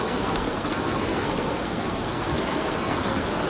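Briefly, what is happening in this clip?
Mountain river flowing: a steady, even wash of water noise.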